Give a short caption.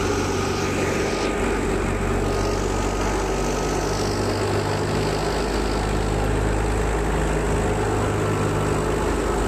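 Tractor-driven wheat thresher running at speed, its drum and belt-driven pulleys loaded with wheat straw.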